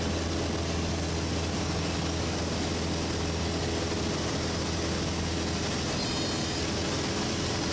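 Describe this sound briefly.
Single-engine light aircraft's engine and propeller droning steadily, heard from inside the cockpit in flight.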